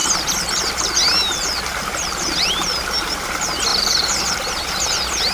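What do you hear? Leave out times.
Running water of a stream flowing steadily.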